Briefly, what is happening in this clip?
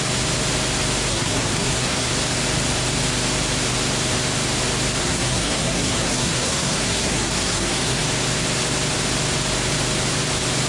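Steady hiss with a low hum and a faint thin whine underneath, unchanging throughout: the blank soundtrack of a transfer of silent home-movie film.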